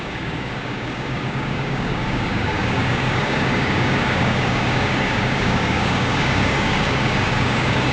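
A truck's engine and drivetrain running in gear with the rear wheels off the ground on jack stands, spinning up to about 90 km/h for a balance check. The hum and rush of the spinning driveline grow steadily louder, then hold steady.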